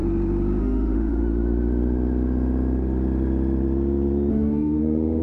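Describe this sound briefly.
Kawasaki Z900's inline-four engine through an aftermarket exhaust while riding.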